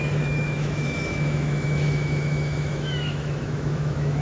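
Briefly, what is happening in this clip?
Small electric RC plane, an E-flite UMX Turbo Timber Evolution, flying on a 2S pack: its motor and propeller whine in flight.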